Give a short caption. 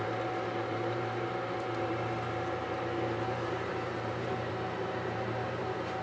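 Anolex 3020 desktop CNC router running its Z-probe routine: its stepper motors whine steadily at a constant pitch over a low hum.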